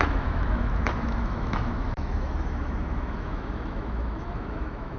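Outdoor city street ambience: a steady low rumble of road traffic, with a few short sharp clicks in the first two seconds.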